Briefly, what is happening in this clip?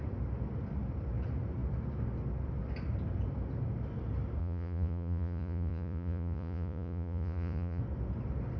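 Steady low rumble of background noise with a faint hum and a few faint scattered clicks.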